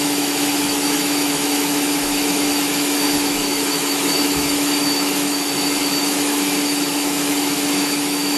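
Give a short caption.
Electric stand mixer running steadily, its motor turning the mixing tool through a bowl of biscuit dough. The motor gives a constant hum with a thin high whine above it.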